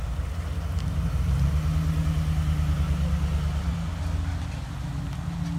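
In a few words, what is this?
pickup truck engine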